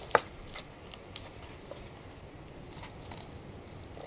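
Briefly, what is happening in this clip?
Wide kitchen knife slicing through a rolled pork trotter, its skin giving a soft crunching, tearing sound under the blade.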